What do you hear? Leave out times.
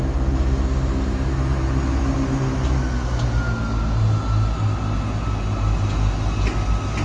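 Diesel train engine running with a low throb.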